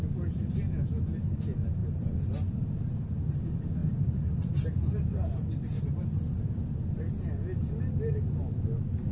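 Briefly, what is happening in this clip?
Pesa Foxtrot tram running at speed, heard from inside the passenger cabin: a steady low rumble of the running gear on the rails.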